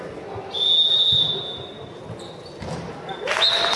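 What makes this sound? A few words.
referee whistle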